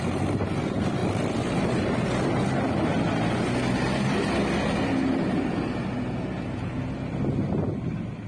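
Mahindra 585 DI tractor's four-cylinder diesel engine running under load as it pulls a fully loaded trolley past. It grows louder toward the middle and fades near the end as it moves away.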